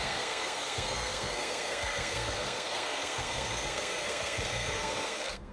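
Dnipro-M sliding mitre saw running at full speed and cutting through a wooden workpiece: a steady motor whine under a dense rush of cutting noise, which drops off sharply near the end.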